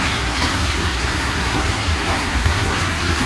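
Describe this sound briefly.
Heavy rain pouring steadily onto a street and roofs, with scattered close drop ticks and a steady low rumble underneath.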